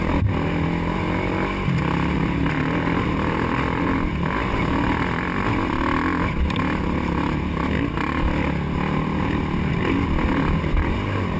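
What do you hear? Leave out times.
Dirt bike engine running under load up a rough dirt climb, its pitch rising and falling with the throttle, with scattered knocks and clatter as the bike hits ruts.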